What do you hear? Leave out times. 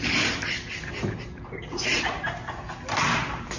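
A man and a woman laughing in breathy bursts.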